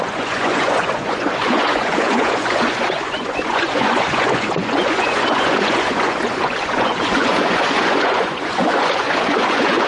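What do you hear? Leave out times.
Small waves lapping and washing onto a sandy beach.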